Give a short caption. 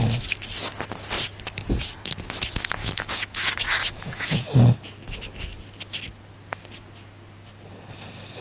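A man snoring in his sleep.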